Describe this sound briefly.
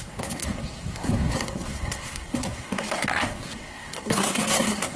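Shape-puzzle pieces knocking and scraping on the board as a green-winged macaw picks them up with its beak and drops them into their cut-outs: irregular clicks and knocks, with a few louder scraping sounds.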